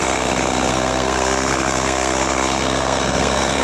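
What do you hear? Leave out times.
Stihl two-stroke chainsaw idling and revving.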